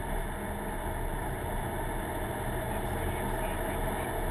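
Steady in-cabin noise of a car being driven: the engine running at an even pace under a constant low rumble of road and tyre noise.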